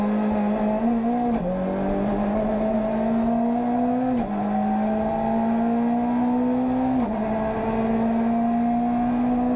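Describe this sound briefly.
Citroën C2 R2 rally car's 1.6-litre four-cylinder engine idling.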